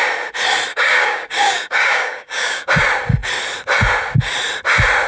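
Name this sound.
panting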